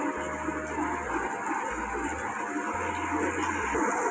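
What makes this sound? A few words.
frying food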